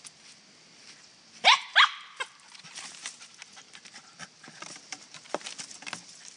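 Havanese dog giving two short, high yips that rise in pitch, about one and a half seconds in, then a fainter third, excited while hunting a chipmunk at a fallen log. Around them are light rustling and scratching in dry leaves as the dog noses and digs along the log.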